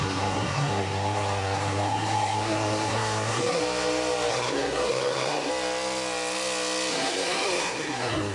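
Modified four-wheel-drive pulling truck's 650-cubic-inch naturally aspirated engine running hard at high revs. The pitch steps up about three seconds in, holds, then winds down near the end.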